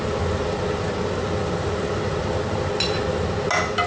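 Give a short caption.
Honey-garlic sauce sizzling steadily in a nonstick frying pan.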